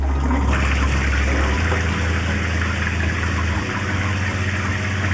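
Water rushing out of a shower head as the mixer valve is opened, the spray starting about half a second in and running steadily.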